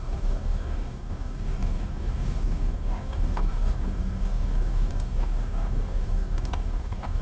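Steady low room rumble with a few faint, scattered clicks.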